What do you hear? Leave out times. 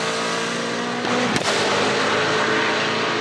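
BMW E87 140i GTR race car's S65 V8 engine at high revs on track, pitch climbing through the gears and dropping back at each shift, over several passes.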